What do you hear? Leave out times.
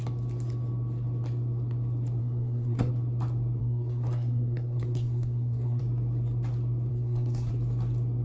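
Dishwasher running with a steady low hum, under frequent light clicks and rustles of cardboard flash cards being picked up, shown and set down.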